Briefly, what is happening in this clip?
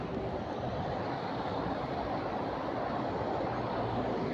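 Road traffic noise.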